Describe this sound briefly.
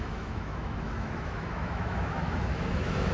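City road traffic.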